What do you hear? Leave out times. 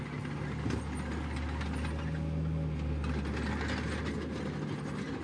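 Mini crawler bulldozer's engine running steadily as it pushes loose dirt and rocks with its blade, the engine note swelling and easing under changing load, with rough scraping of soil against the blade.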